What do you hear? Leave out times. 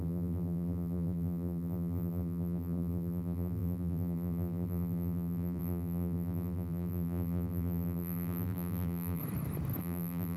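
Motorcycle under way at a steady pace: the engine running steadily, mixed with wind rushing over the microphone.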